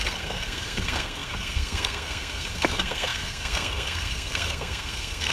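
Dragon boat paddles stroking through the water in a steady rhythm, about one stroke a second, over the continuous rush of water along the moving hull and a low rumble.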